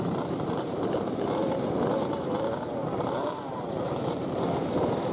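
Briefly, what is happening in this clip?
A procession of vintage Jawa two-stroke motorcycles, some with sidecars, riding past one after another, their engines running together in a dense, continuous drone. Now and then a bike's engine rises and falls in pitch as it is revved.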